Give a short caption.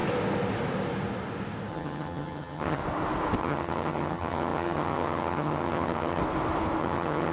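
A road-train prime mover's diesel engine idling steadily.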